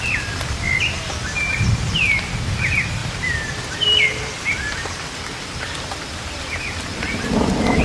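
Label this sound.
animal calls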